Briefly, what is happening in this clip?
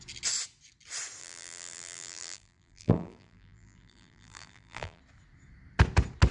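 A metal pick clicks and scrapes against the metal of an opened fuel pump body, clearing rust and sediment out of the pump's inlet and valve pockets, with sharp clicks in short clusters.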